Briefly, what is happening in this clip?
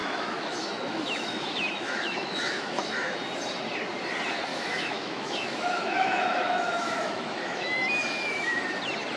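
Outdoor ambience of several birds chirping: many short high chirps and quick falling calls over a steady background hiss.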